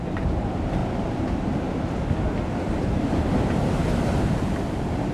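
Ocean surf breaking on a sandy beach, a steady wash of noise, with wind on the microphone.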